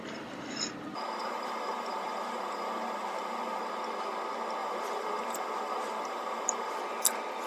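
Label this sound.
lipstick applicator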